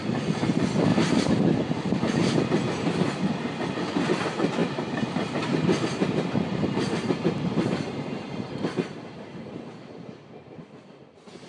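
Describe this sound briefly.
Freight train's container flatcars rolling past, wheels clattering rhythmically over rail joints.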